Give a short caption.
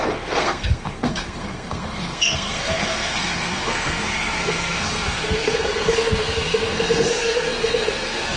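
A few knocks and clatters of a glass coffee carafe being handled at a kitchen sink.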